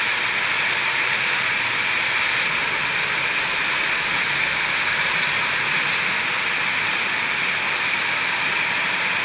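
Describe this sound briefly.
Rushing water of an underground limestone cave stream, a steady hiss-like roar.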